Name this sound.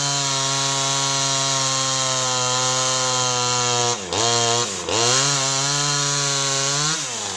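chainsaw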